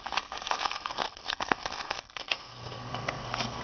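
Foil wrapper of a Pokémon trading card booster pack crinkling as it is handled and opened. The crinkling is densest for the first two and a half seconds, then dies down to a few small ticks.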